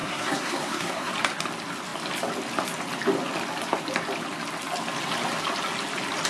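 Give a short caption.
Floured whole fish deep-frying in a fryer of hot oil.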